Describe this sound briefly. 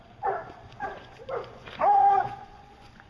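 English hunting hounds baying: a string of drawn-out bawls and shorter barks.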